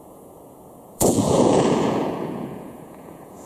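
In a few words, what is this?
rifle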